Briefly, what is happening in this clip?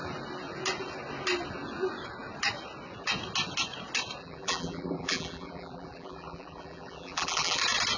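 Sharp metal clicks and knocks from fitting an air-conditioner outdoor unit onto its wall brackets, about nine spaced irregularly.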